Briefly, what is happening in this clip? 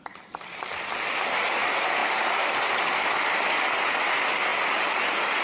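Audience applause.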